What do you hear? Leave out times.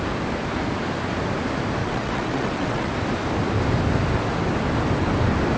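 Ocean surf.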